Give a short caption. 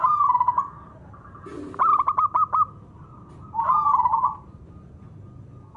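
Zebra dove (perkutut) cooing.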